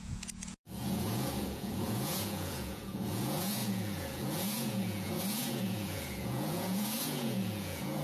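An engine revving up and down over and over, then held at a steady higher speed near the end. It starts after a brief silent cut about a second in.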